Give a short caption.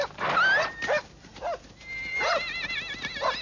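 Feral dogs barking and yelping in quick, excited succession as they harass horses.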